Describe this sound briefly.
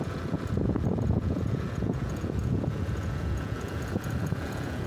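Motorcycle riding along a gravel road at a steady pace: the engine runs evenly under a dense rumble of tyre and wind noise.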